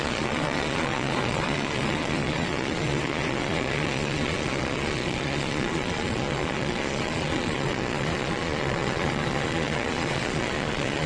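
A boat's engine running steadily, a constant low hum under a dense wash of noise, with no change in pitch or level.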